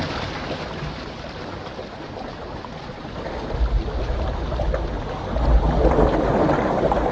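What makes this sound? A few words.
water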